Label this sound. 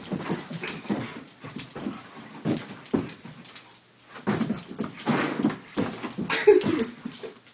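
dog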